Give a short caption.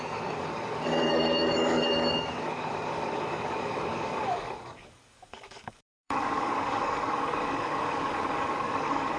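Milling machine running with a gear cutter, cutting the teeth of a 72-tooth steel gear: loud stretches with a steady high ring alternate with quieter running.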